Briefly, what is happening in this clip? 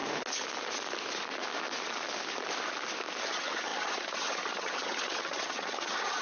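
Steady rain falling, an even hiss dotted with many small ticks of drops landing close by.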